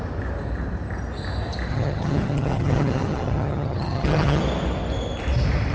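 Table tennis balls ticking off bats and tables, in short scattered clicks, over the steady echoing din of a large sports hall.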